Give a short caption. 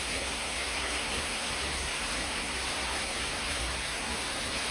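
Steady rushing of water from an artificial waterfall, many thin streams falling down a rock wall into a pond.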